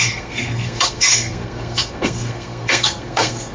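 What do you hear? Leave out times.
Eating at a table: scattered short clicks and smacks of chewing, lips and fingers, with light knocks of dishes and utensils, over a steady low hum.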